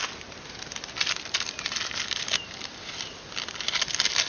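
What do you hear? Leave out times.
Plastic instant-noodle packets crinkling and being torn open, in two longer stretches, with scattered sharp clicks and knocks earlier on as dry noodle blocks go into an aluminium pot.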